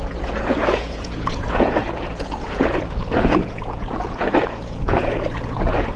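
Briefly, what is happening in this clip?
Paddle strokes in seawater from a stand-up paddleboard: repeated irregular splashes and drips as the blade dips in and lifts out. A low steady hum runs underneath.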